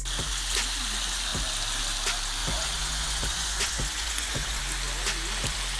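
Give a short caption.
Steady rushing of a flooded river, under a low rumble.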